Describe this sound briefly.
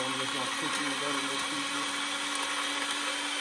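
Electric meat grinder running steadily while grinding raw meat, its motor giving a constant even hum.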